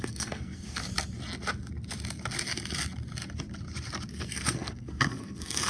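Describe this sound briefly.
A toy car's plastic blister pack and cardboard backing card being pried and torn open by hand.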